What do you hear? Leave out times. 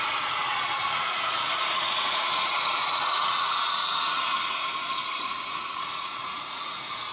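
Model Class 42 Warship locomotive's ESU LokSound decoder playing a German V200 diesel-hydraulic engine sound file through a small speaker.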